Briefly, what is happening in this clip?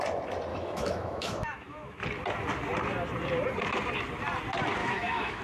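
Skateboards rolling over hard ground with wheel noise and repeated sharp clacks and knocks of boards striking the surface, with people talking in the background.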